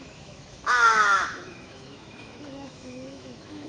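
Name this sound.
animal call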